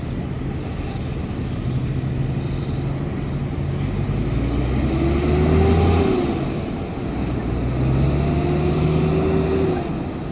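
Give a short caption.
Big diesel trucks going by on the highway.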